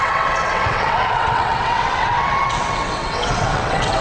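Basketball game sound: a ball dribbling on the court, with irregular thumps, over steady arena noise and voices.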